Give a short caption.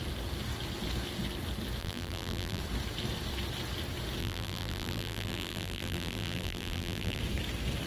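Heavy tropical-storm rain pouring down steadily, an unbroken hiss of a downpour.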